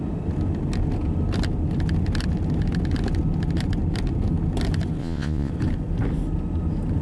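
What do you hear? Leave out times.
Road noise heard from inside a moving car.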